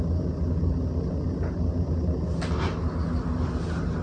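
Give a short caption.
Steady low hum of room noise, a few fixed low tones at an even level, with a few faint soft clicks or rustles.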